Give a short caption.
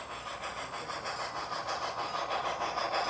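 Model steam locomotive and its freight cars running along the layout track toward the microphone, a fast, even pulsing that grows louder as the train nears.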